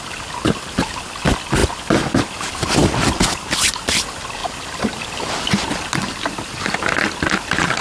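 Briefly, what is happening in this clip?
Small forest creek trickling steadily.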